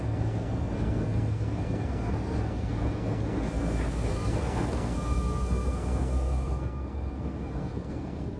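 Vintage electric tram running along its track, heard from on board: a steady low rumble of wheels and motor with a faint whine, and a hiss that rises for about three seconds midway.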